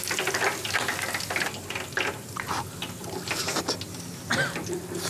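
Freshly deep-fried pork belly crackling faintly as it rests out of the oil: scattered small pops and ticks of hot fat, irregular and quiet.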